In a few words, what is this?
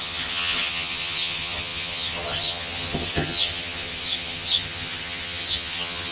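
frying sausages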